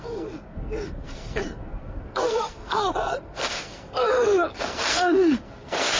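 A woman gasping for breath in a run of short, pained gasps, each with a little cry that falls in pitch. The gasps start faint and grow louder and quicker, the loudest coming in the last two seconds.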